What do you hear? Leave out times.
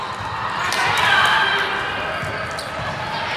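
Indoor volleyball rally in a large hall: the ball being struck in sharp smacks, sneakers squeaking on the court in quick rising squeals, and players and spectators calling out throughout.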